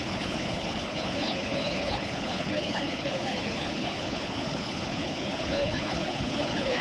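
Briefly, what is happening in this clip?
Steady outdoor rumble and hiss with faint, indistinct voices mixed in.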